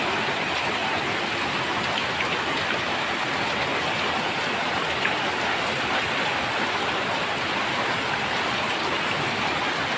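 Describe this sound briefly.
Steady rainfall, an even hiss of rain with a few brief ticks scattered through it.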